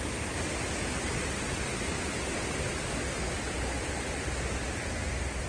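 A stream running: a steady, even rush of water.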